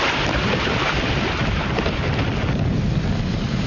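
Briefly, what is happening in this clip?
Wind buffeting the microphone and water rushing past the hulls of a trimaran sailing fast on a reach.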